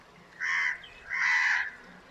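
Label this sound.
crow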